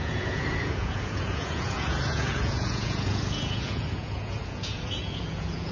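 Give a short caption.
Busy street traffic.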